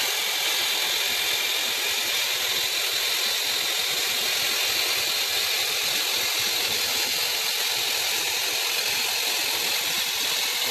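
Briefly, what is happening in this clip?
Flame spray-welding gun hissing steadily, an even high rush of gas and flame, as it builds up metal on a worn hydraulic screw shaft turning in a lathe.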